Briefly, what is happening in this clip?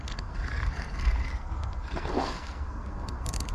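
Fishing reel ratcheting and whirring in several short spells, with scattered clicks between them, as a hooked carp is played in.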